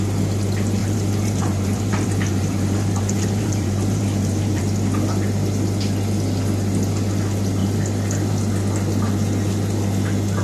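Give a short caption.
Aquarium pump running with a steady low hum over a constant trickle of water.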